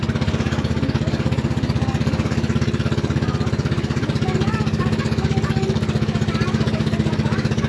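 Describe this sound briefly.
Small boat's engine running steadily at speed, a loud, rattling drone.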